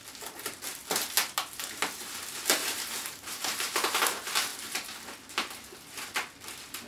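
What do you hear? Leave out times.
Plastic bubble wrap crinkling and crackling as it is cut open with scissors and pulled around. There are irregular sharp crackles.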